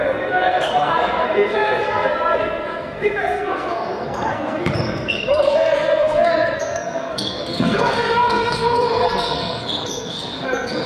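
Basketball game on a hardwood sports-hall court: a basketball bouncing as it is dribbled, shoes squeaking on the floor, and players and coaches calling out.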